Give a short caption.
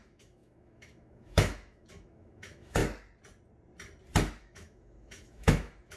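Rattan sword repeatedly striking a freestanding punching bag in pell practice.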